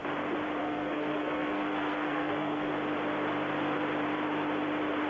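Steady hiss with a constant low mains hum from an old videotaped TV broadcast. The hiss steps up in level about half a second in and then holds steady.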